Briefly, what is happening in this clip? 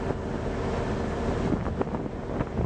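River barge's diesel engine running under power, a steady hum, with its propeller wash churning the water as it pulls away from the quay. Wind buffets the microphone throughout.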